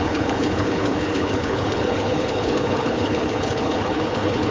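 ELF Systems Pellet Mill 772 production line running while pelleting wild artichoke biomass: a steady, loud machine hum from its electric motors and press, with a constant scatter of small clicks over it.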